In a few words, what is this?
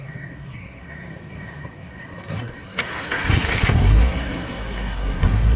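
car engine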